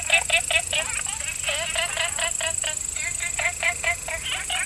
青蛙阿婆家, Taomi Ln., Puli Township - Frogs and Insects called
Frogs chirping, Insects called, Small ecological pool
Nantou County, Puli Township, 桃米巷11-3號, 3 September 2015